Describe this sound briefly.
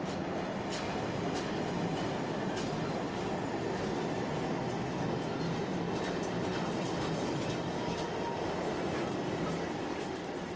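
Freight train's car-carrier wagons rolling past at close range.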